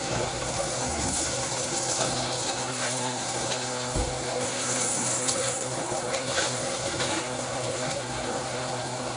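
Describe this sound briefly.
Ribeye steaks sizzling in butter in a cast iron skillet, with a metal spoon basting them and clicking against the pan.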